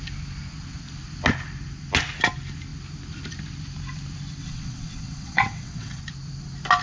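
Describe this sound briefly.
Cheap hatchet chopping firewood: about nine sharp strikes at uneven intervals, with softer rustling of the wood in between. The owner says this hatchet has never split wood well.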